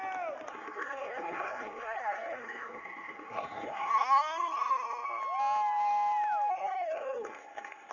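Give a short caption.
Spectators yelling and cheering on a wrestler pinning his opponent, many voices shouting at once.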